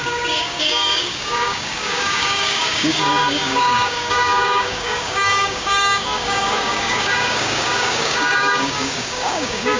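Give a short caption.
Many car horns honking at once in long, overlapping blasts of different pitches, sounded in protest by a slow convoy of cars, over the low rumble of traffic.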